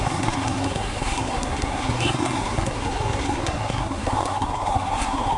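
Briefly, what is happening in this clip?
Royal Enfield Himalayan 411's single-cylinder engine running steadily as the motorcycle is ridden over a rough, broken road.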